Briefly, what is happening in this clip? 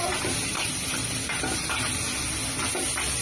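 Eggs frying in a small pan, stirred with a spoon that scrapes against the pan in repeated irregular strokes, over a steady sizzle.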